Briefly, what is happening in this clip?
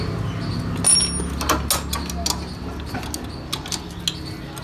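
A wrench clinking against the metal of a motorcycle engine.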